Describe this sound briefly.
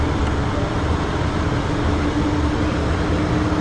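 Steady flight-deck noise of a Learjet in flight: the drone of its jet engines and rushing airflow, with a steady hum underneath.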